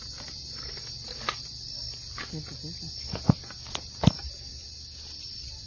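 Night chorus of crickets, a steady high-pitched trill, with rustling and a few sharp knocks from moving through brush and handling the phone, the loudest about three and a half and four and a quarter seconds in.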